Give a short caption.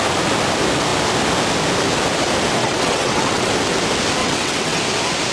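Probiy waterfall on the Prut River: whitewater rushing steadily over rock ledges in an even, unbroken rush of noise.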